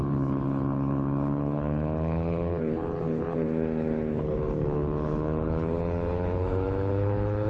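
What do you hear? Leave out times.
Racing motorcycle engine of a 150cc sport bike at speed, heard onboard: its pitch climbs and falls again and again as the rider works the throttle and gears through the corners.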